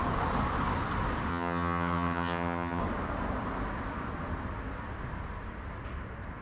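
A car passing on the street: tyre and engine noise that swells and then fades away over the second half.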